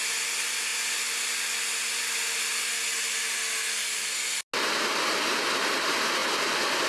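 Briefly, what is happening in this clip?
Handheld corded electric drill running steadily: an even, hissing whir with a faint constant whine.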